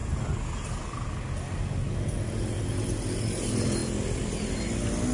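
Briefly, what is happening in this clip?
Road traffic.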